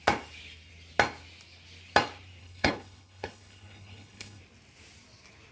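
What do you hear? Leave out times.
Cleaver chopping goat leg meat on a wooden log chopping block.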